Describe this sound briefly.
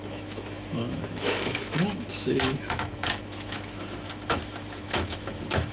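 Plastic and metal clicks, taps and knocks of an Amiga 500 Plus motherboard being handled and worked loose from its plastic case.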